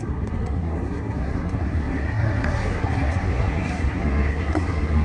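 Steady low rumble of a car heard from inside its cabin, with a single short click about four and a half seconds in.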